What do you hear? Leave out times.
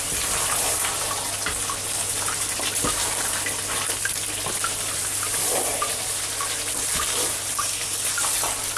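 A wooden spoon stirring a thick egusi soup in a large pot: wet, sloppy stirring with scattered light knocks of the spoon against the pot, over a steady hiss.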